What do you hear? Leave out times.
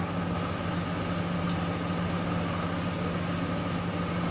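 Steady low mechanical hum.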